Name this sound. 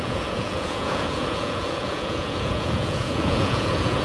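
wind noise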